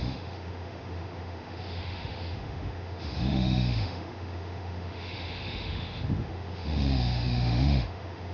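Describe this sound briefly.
A sleeping woman snoring very loudly.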